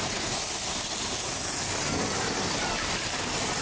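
Big Thunder Mountain Railroad mine-train roller coaster running along its track, heard from a rider's seat: a steady, loud rumble and rush of the train on the rails.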